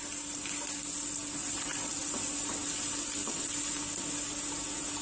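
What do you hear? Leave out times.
Chopped onions sizzling steadily in hot mustard oil in a metal kadhai while they brown toward golden, with a wooden spatula scraping and knocking against the pan as it stirs.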